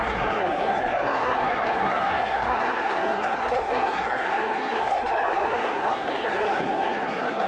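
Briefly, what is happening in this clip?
Spectators shouting and yelling from around a fight cage, many voices overlapping at a steady, loud level, with a few dull thuds.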